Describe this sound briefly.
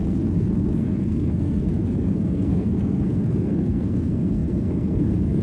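Steady low drone and rumble of a Boeing 737-800 heard from inside the cabin as it taxis, its CFM56 engines running at low power.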